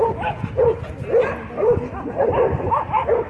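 Dogs barking repeatedly in quick, short barks, about three a second, while several dogs chase and play.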